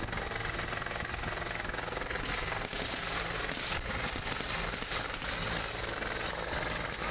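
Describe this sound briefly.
Turbine helicopter running on the ground at close range, its main rotor turning. It makes a steady, loud mix of engine noise and rotor beat.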